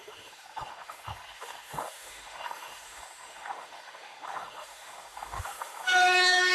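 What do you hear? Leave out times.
Passenger train running over the track with rattles and scattered knocks from the coaches.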